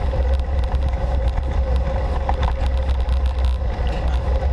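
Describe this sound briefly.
Riding a forest trail at night, heard from a GoPro mounted on the bike: a continuous heavy low rumble of rolling and wind buffeting, a steady hum, and frequent small clicks and rattles from the bumpy ground.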